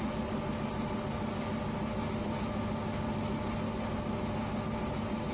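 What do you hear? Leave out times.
Early-1970s V-Zug Adora 4 washing machine running a steady spin: an even motor hum with a constant whine whose pitch does not change.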